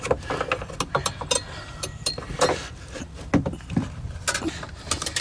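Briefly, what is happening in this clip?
Wire coat hanger rattling and scraping against a flexing plastic wheel-well liner as the liner is pulled back and wired in place, close to the microphone: many irregular clicks, rubs and rattles.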